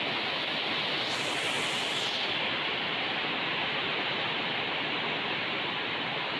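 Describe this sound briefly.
Very heavy rain pouring down.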